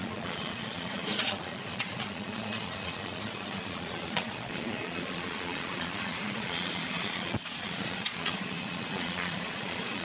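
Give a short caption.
Automatic water-bottling line running: steady machine noise and hiss, with frequent sharp clicks and clatter from the conveyor and plastic bottles.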